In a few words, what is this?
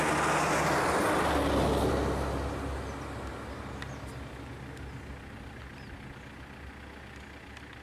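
bus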